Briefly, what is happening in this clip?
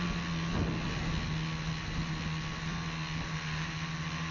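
Tricopter's three motors and propellers buzzing steadily in flight, heard close up through the onboard keychain camera's microphone. The pitch wavers slightly as the throttle changes.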